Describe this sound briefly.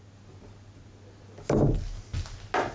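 Wood screws being driven by hand through plywood with a screwdriver.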